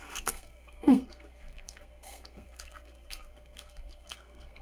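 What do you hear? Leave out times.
Chewing and biting of a boiled corn cob.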